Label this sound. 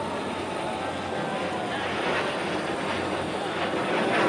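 jet engine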